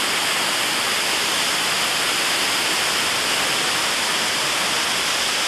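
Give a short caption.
Waterfall pouring down a rock cliff close by: a steady, even rush of falling water splashing onto the rocks below.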